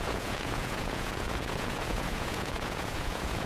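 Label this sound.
static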